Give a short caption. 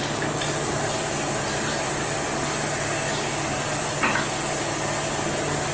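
Bathroom sink tap running steadily, the water splashing over hair and into the basin as hair is washed under it.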